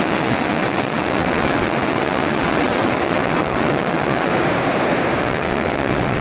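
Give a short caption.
Ocean surf washing against the shore, mixed with wind buffeting the microphone.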